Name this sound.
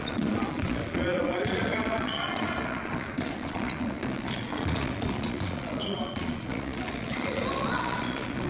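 soccer ball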